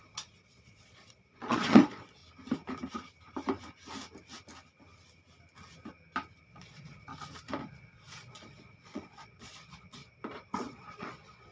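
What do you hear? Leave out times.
A cloth sock rustling and scraping as it is stretched over a plastic bottle filter and rubbed against a thin plastic lid, in irregular bursts with small clicks and taps between.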